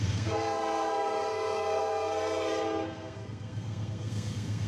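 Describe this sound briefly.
A Norfolk Southern freight locomotive's air horn blows the grade-crossing signal as the train approaches: long, long, short, long, with the last blast the longest.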